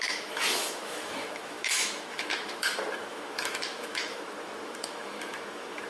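Scattered light clicks, taps and rubbing as a serpentine belt and a wrench are worked around the alternator and pulleys while the belt is set and tensioned. The sharpest tap comes about one and a half seconds in.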